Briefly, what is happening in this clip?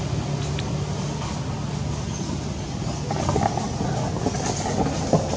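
Steady low rumble that slowly fades.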